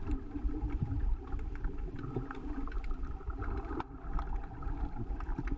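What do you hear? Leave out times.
Underwater water noise recorded while snorkelling over a coral reef.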